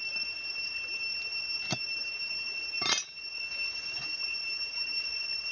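A cleaver knocking against a wooden chopping block twice, a light knock about two seconds in and a louder one about a second later, over a steady high insect drone.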